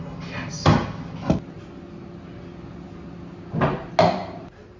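A wooden kitchen cabinet door being opened and banged shut, two knocks close together near the four-second mark, after two earlier knocks about a second in. A low steady hum runs underneath and fades out near the end.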